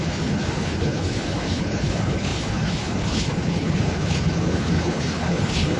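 Steady low hum and general background din of a busy supermarket, with a few soft clicks scattered through it.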